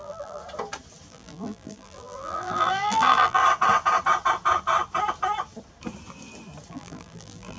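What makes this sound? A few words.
chicken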